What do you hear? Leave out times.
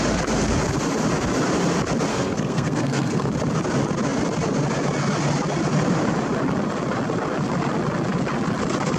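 Heavy self-loader truck's diesel engine droning steadily with road noise while driving, heard from the cab.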